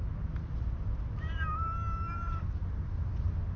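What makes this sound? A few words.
cat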